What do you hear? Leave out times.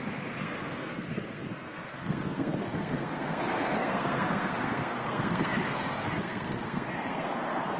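Wind buffeting the microphone over the steady sound of road traffic.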